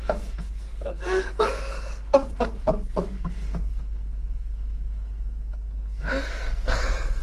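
A person gasping and breathing hard in short, strained bursts while struggling against being held back, easing off briefly and then breathing heavily again near the end.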